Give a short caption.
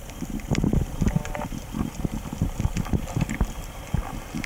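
Underwater sound picked up by a submerged camera: an irregular crackle of sharp clicks over low thuds and surges of moving water.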